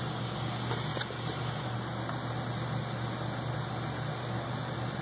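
Steady low hum and hiss of room background noise, with a couple of faint taps about a second in as a cardboard box is turned over in the hands.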